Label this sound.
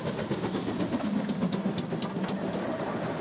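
steam locomotive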